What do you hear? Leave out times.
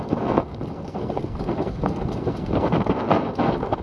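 Horse-drawn training cart moving at speed: wind buffeting the microphone over the rattle and knocking of the cart and the horse's hooves on a dirt track.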